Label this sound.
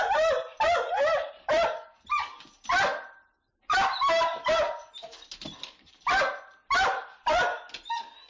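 dog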